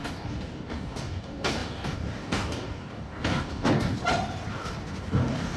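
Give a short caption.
Toy freight train wagons rolling along plastic track: a steady rattle broken by irregular clicks.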